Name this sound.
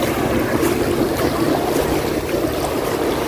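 sea waves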